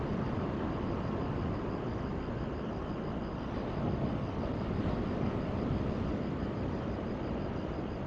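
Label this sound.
rail vehicle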